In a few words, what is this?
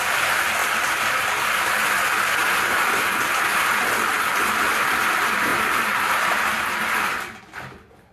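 cartridges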